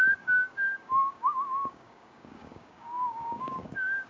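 A man whistling a few notes of a tune, in two short phrases with a pause of about a second between them.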